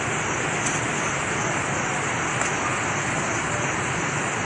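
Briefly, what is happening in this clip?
Steady outdoor background hiss with a faint, high insect chorus that pulses evenly, and two faint ticks.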